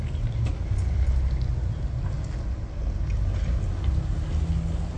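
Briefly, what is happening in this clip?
Steady low rumble of Ford Bronco SUV engines running at low speed.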